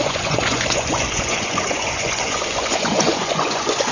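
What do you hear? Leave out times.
Steady water trickling and splashing in a koi pond, with many small splashes and slurps from koi crowding and gulping at the surface.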